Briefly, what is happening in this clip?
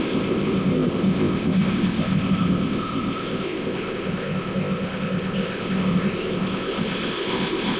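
Electric tricopter's three propellers and motors humming steadily in flight, one even pitch with a strong low note throughout.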